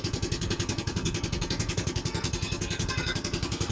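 Outrigger boat's engine running steadily at cruising speed, an unmuffled, rapid and even chugging of about a dozen beats a second.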